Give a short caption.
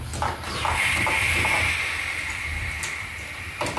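Scattered clicks and knocks of a double wall switch being pushed into its electrical box and its mounting screws driven with a hand screwdriver.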